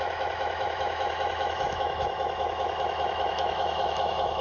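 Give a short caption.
Simulated diesel truck engine sound from the RC Mack Titan model truck's sound unit. The pitch rises and falls as the truck drives.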